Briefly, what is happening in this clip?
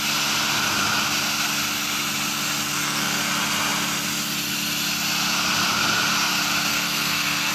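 High-pressure washer jet hissing steadily against corrugated sheet metal, blasting off dirt and flaking old paint, over a steady engine hum.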